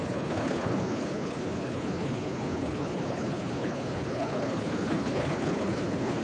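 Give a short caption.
Sea surf breaking and washing up a flat sand beach, a steady rush of foaming water.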